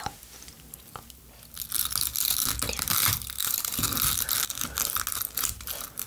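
Brittle caramelized spun-sugar (angel-hair candy) crackling and snapping as a spoon breaks into the candy bowl. The run of dense, sharp crackles starts about two seconds in.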